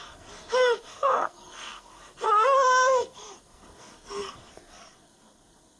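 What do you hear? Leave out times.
Seven-month-old baby squealing and babbling in high-pitched bursts with gasping breaths.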